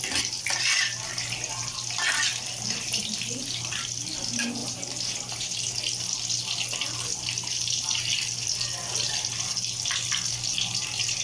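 Breaded pork chops deep-frying in hot oil in a wok: a steady sizzle with a fine crackle. A few light clicks from a metal spatula against the pan, with a sharper knock near the end.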